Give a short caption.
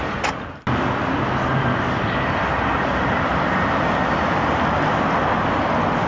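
Steady outdoor street ambience with the hum of road traffic.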